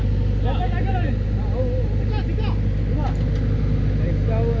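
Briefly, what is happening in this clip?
Diesel engine of a backhoe loader running steadily at low speed, with people's voices calling and talking over it.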